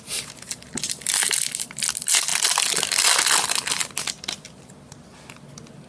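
Foil wrapper of an Upper Deck hockey card pack being crinkled and torn open by hand, a run of crackling rustles that stops about four seconds in.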